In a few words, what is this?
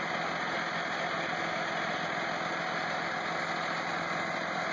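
truck engine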